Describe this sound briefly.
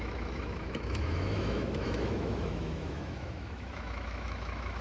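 Scania P230 truck's diesel engine revved up and down a few times.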